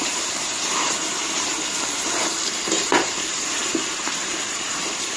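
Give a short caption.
Chicken pieces sizzling in hot oil in a pot.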